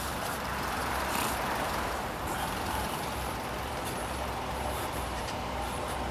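Steady road-traffic noise with the low engine rumble of heavy vehicles such as buses or trucks.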